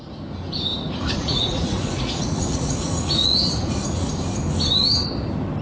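Swallow chirping: short, high chirps, several rising in pitch, coming a few at a time over a steady background hiss, the loudest about three and a half and five seconds in.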